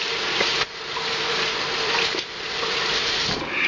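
Kitchen tap running into the sink, a steady hiss of water that dips twice and stops shortly before the end.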